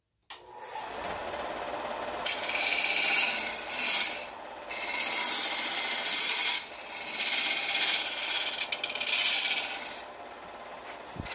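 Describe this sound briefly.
Wood lathe with a gouge cutting a spinning wooden bowl.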